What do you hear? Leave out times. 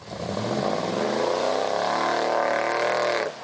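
Pickup truck engine revving hard while its tyres spin and sling mud.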